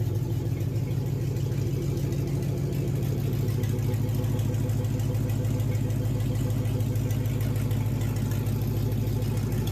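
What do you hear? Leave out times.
GMC pickup's 4.8-litre V8 idling steadily.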